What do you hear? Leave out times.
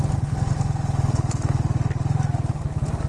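Motorcycle engine running steadily under way, riding along a dirt farm track.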